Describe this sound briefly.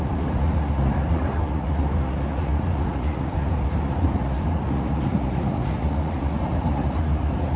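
Moscow-2020 (81-775/776/777) metro train running at speed between stations, heard from inside the car: a steady low rumble of wheels and traction motors.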